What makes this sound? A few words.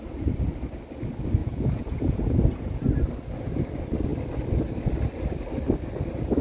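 wind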